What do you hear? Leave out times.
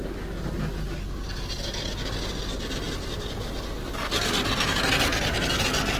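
Futura SSA touchless car wash spraying the car, heard from inside the cabin: a steady hiss of water on the roof and glass.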